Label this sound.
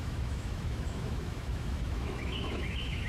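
deer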